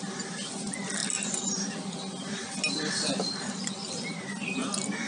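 Cutlery and plates clinking as cake is cut and served, a few separate sharp clinks over a low, steady room background. The sound cuts off suddenly near the end.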